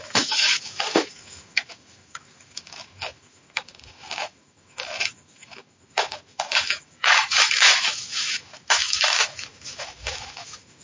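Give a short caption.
Black plastic bubble wrap being cut with a small blade and pulled apart by hand: crackling, rustling and tearing in irregular short bursts with quiet gaps between them.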